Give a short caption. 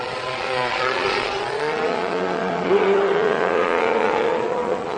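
Racing sports-prototype engines at full throttle, several engine notes overlapping.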